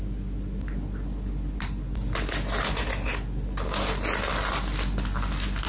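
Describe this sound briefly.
Plastic bubble mailer handled and pulled open at its sealed flap by hand.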